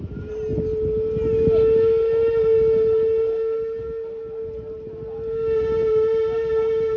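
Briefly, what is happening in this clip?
Steam whistle of the paddle steamer Waverley sounding three blasts at one steady pitch.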